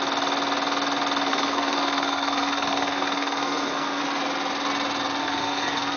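8mm film projector running steadily, its motor and film-advance mechanism making an even mechanical whir with a steady hum.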